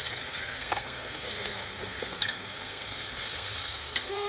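Sliced onions sizzling in hot ghee in an aluminium pressure cooker as they brown, stirred with a metal slotted spoon that clicks against the pot a few times.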